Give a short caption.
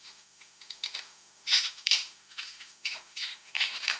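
Thin card and paper pieces rustling, crinkling and clicking as hands handle them and fit them together: irregular, crisp handling noises.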